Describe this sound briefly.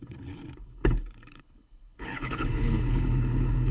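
A few knocks and clicks close by.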